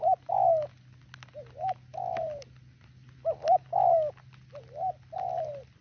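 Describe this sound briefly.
Spotted doves cooing.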